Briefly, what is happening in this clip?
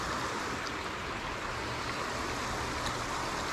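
Creek water rushing over a jam of logs and brush: a steady, even rush.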